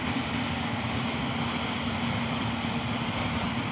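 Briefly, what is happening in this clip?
Loud, steady drone of a Navy LCAC hovercraft's gas turbines and ducted propellers running, with a strong constant hum under a higher whine.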